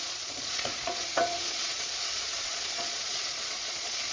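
Chopped vegetables sizzling in a little oil in a steel kadhai while a wooden spatula stirs them, a steady frying hiss. A couple of sharp knocks of the spatula against the pan ring out about a second in.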